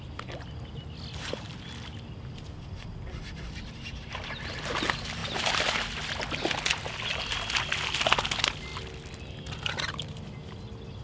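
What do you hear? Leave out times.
Birds chirping over a steady low rumble.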